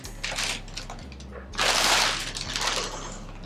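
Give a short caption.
Plastic poly mailer bag rustling and crinkling as it is handled.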